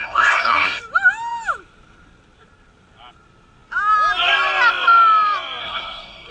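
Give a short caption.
Excited shouting and whooping from people on a fishing boat, loud and high-pitched.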